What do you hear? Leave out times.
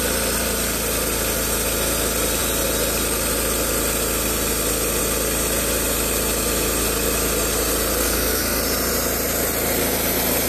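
Portable bandsaw sawmill's gas engine running steadily as the saw head travels along a tulip poplar log.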